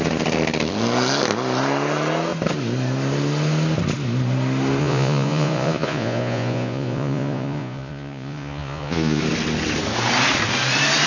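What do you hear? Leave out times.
Mitsubishi Lancer Evolution X rally car's turbocharged four-cylinder engine accelerating hard, its revs climbing and dropping back several times as it shifts up.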